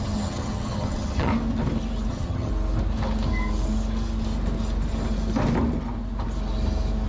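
Mercedes-Benz Arocs truck's diesel engine running steadily, with two short, louder noises about one and a half seconds in and again about five and a half seconds in.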